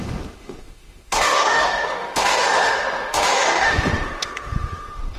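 Three 9mm pistol shots about a second apart from an HK P30SK. Each is followed by the clang of a hit steel target, which rings on after the shot.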